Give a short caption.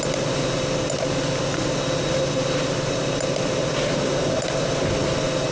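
Computer mouse clicking: sharp clicks at irregular intervals, several in quick pairs, over a steady low hum.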